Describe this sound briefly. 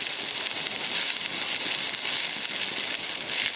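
Stick-welding arc from a 6010 cellulose-coated electrode, a steady crackling hiss as the rod is run with a whip-and-pause motion.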